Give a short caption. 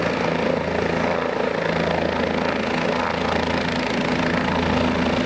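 Medical helicopter running on the ground, a steady turbine whine with the rotor's low, pulsing beat.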